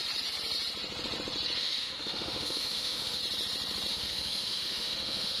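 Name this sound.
saw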